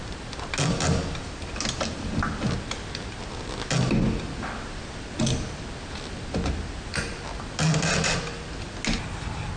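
Metal filter wrench clicking and knocking against a spin-on fuel filter as it is worked loose from the engine: a scattered series of sharp clicks and knocks, the strongest about half a second in, about three and a half seconds in and around seven and a half seconds in.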